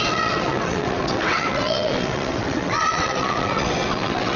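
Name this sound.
child voice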